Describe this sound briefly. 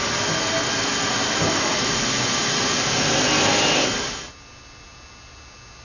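Haas CNC mill machining a billet aluminum engine-block girdle.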